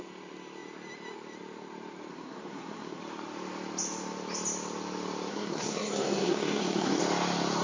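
A motor vehicle's engine humming steadily, growing louder over several seconds as it passes, then easing near the end. Several sharp, high chirping calls sound over it, about four in all.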